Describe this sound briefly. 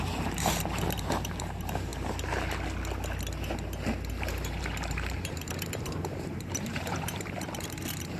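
A large hooked fish swirling and splashing at the lake surface as it is played in.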